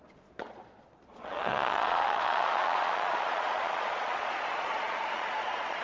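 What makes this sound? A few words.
crowd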